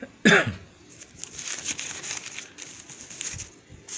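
A short cough-like vocal sound about half a second in, followed by paper rustling as the pages of a printed exam booklet are turned.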